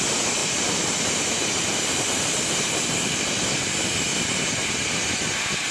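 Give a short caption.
Glassblowing lathe's gas burner flame burning with a loud, steady rushing hiss.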